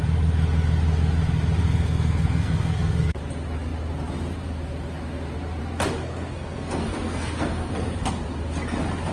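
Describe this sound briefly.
Diesel engine of a Mercedes-Benz refuse truck running loudly and steadily as the truck manoeuvres.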